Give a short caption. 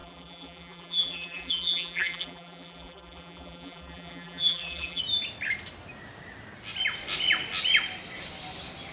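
Birdsong from several wild birds.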